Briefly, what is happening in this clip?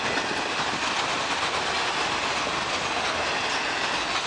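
Autorack freight cars rolling past: a steady rumble of steel wheels on rail, with scattered clacks over the rail joints and a faint high wheel squeal.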